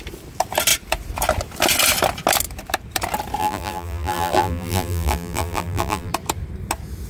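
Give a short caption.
Plastic clicks, taps and knocks from a gloved hand handling the housing of a Kinzo hammer drill.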